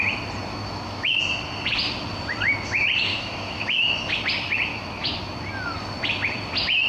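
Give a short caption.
Several small birds chirping and calling in a forest ambience.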